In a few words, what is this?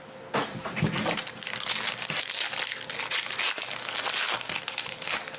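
foil wrapper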